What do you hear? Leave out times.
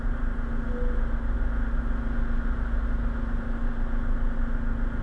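Steady low rumble of a running vehicle, heard muffled through cloth.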